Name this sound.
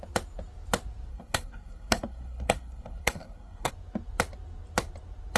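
cat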